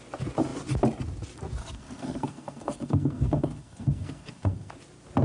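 Wooden panels knocking and bumping against a plywood theater scale model as an orchestral-shell insert is handled and fitted in place. The knocks and thumps are irregular, with the sharpest about a second in and several more near the end.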